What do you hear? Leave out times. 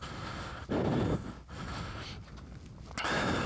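A man breathing heavily while walking.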